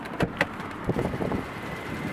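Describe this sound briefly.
The 2010 Toyota Tacoma's engine idles with a steady hum, heard from inside the cab.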